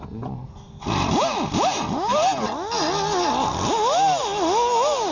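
Air-powered die grinder with an abrasive disc stripping paint from a steel body panel. A high whine with a harsh grinding hiss starts about a second in and stops near the end. Its pitch repeatedly sags and climbs as the disc is pressed into the metal and eased off.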